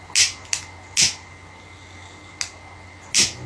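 Five sharp, short clicks at uneven spacing, three of them loud, over a faint steady background hum.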